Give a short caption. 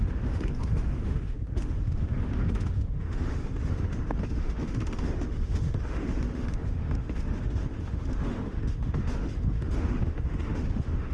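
Pivot Firebird full-suspension mountain bike descending a dirt singletrack at speed: steady wind buffeting on the action camera's microphone and tyre rumble, with frequent knocks and clatters as the bike runs over roots and rocks.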